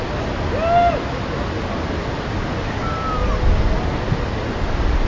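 Water pouring over a river weir, a steady rushing. Two brief high-pitched calls rise and fall over it, about half a second in and again about two and a half seconds in.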